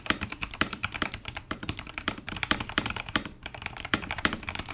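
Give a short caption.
Stock Epomaker TH66 mechanical keyboard with Gateron Pro Brown tactile switches being typed on fast and steadily.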